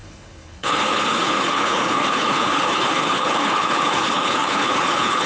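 A steady engine running, starting suddenly about a second in and holding level with no change in speed.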